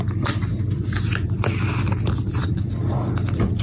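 A trading card being slid into a plastic sleeve by hand: faint plastic scraping and rustling, with a sharp tick about half a second in and a few softer ticks after.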